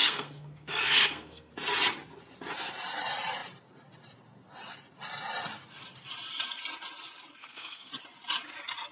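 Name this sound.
knife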